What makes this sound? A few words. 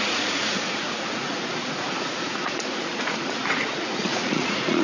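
ambient noise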